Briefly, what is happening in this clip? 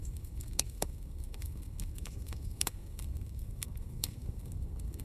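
Wood fire crackling in a fireplace: a steady low rumble of burning with scattered sharp pops.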